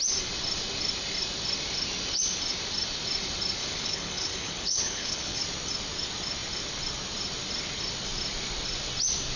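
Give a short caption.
Insects calling in the forest.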